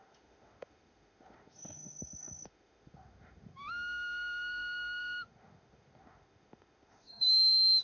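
A sheepdog handler's whistled commands to a working dog: four separate whistles. First a short high steady note, then a longer, lower held note that slides up at its start, then a short warbling high note, and near the end a note that rises and then falls away.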